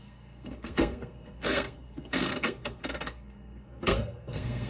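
Top-loading washing machine being set and started: a series of clicks and knocks as its cycle dial is turned, the loudest about a second in and again about four seconds in. Right after, the machine starts with a steady hum and hiss.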